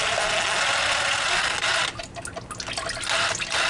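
Dirty automatic transmission fluid pouring and dripping from the transmission's valve body into a drain pan as the old filter is pulled, with light metallic clinks. The pour is heavy for about two seconds, then drops suddenly to scattered drips and clicks.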